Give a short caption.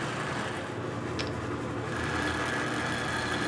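Table saw running with a steady motor hum while small pieces of maple are crosscut on a sled.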